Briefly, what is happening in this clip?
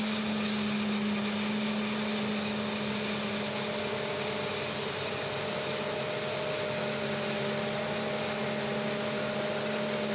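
New Holland FR9060 forage harvester running steadily under load, chopping maize and blowing it through its spout into a truck trailer, with a truck engine running alongside.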